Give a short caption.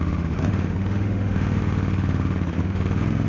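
Harley-Davidson Street Bob 114's Milwaukee-Eight V-twin through a Cobra Neighbor Hater slip-on exhaust, riding with the revs rising and falling.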